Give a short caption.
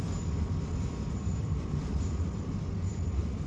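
A BKM-60102 tram running along its track, heard from inside the passenger saloon: a steady low rumble of wheels on rail and the running gear.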